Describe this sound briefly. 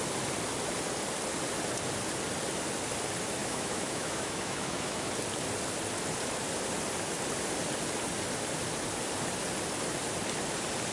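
Steady hiss of rushing water, with its tone shifting abruptly a few times.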